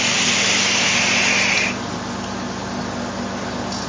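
A drag on a Dark Horse clone rebuildable dripping atomizer with its airflow wide open: a steady hiss of drawn air and firing coil for about two seconds, then it stops.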